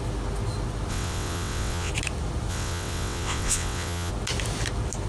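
Scattered small clicks and crinkles of fingers handling a homemade launcher of taped steel brackets while setting a nail in it as the stake. The clicks start about two seconds in and come closer together near the end, over a faint steady hum.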